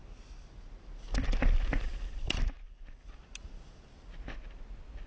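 Shotgun shots: a loud blast about one and a half seconds in, further cracks close behind, and a second loud blast about a second later.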